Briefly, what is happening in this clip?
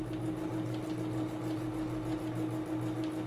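Domestic electric sewing machine running at a steady speed with an even hum. It is free-motion quilting a meandering stitch through a cotton top, batting and backing, with the feed guided by hand under a round free-motion foot.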